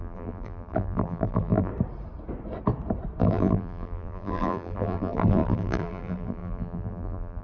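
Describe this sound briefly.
Open-end wrenches clicking and clinking against the nuts on a clutch master cylinder pushrod as they are tightened. The clicks come in irregular taps and short clusters throughout.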